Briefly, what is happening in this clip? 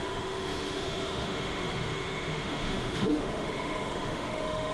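Shizuoka Railway 1000 series electric train standing at the platform, its onboard equipment humming steadily with several level tones.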